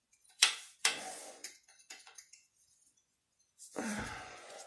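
Hands working a plastic grommet strip into a Babolat Pure Strike racket frame. There is a sharp click about half a second in, then a few softer clicks and rustles, and a longer breathy rustle near the end.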